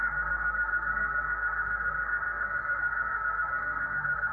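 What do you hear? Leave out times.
NAVTEX data signal from the Tecsun PL-365 radio's speaker in upper sideband: a steady, fast warbling two-tone data tone over receiver hiss, without a break. It is the 100-baud frequency-shift-keyed broadcast on 518 kHz being received and decoded.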